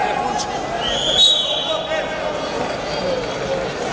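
Indistinct voices and chatter of people in a sports hall, with a brief high whistle that rises in pitch about a second in.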